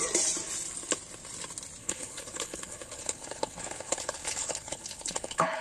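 Rapid crackling and sizzling from a kadai frying banana-leaf-wrapped food over a wood-fired clay stove, as its steel plate lid is lifted off. A short ringing tone sounds near the end.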